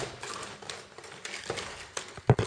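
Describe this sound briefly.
Vertical window blinds rustling and clacking as someone pushes through the hanging slats.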